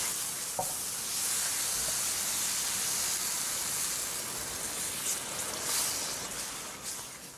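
Semolina cooked in butter sizzling in a hot frying pan as cold water is worked in and the mixture is stirred with a silicone spatula, with a few scrapes of the spatula. The sizzle fades and cuts off shortly before the end.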